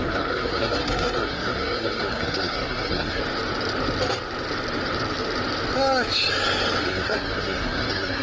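Steady road and engine noise heard from inside a moving car's cabin, with a brief voice sound about two-thirds of the way through.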